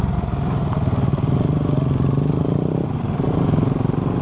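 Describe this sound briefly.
Motorcycle engine running under load on a climbing ride.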